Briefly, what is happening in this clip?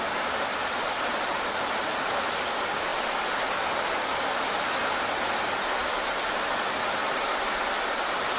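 Rain falling fast on wet pavement, a steady hiss of many drops.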